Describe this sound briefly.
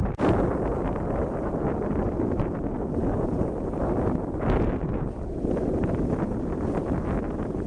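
Wind buffeting the microphone.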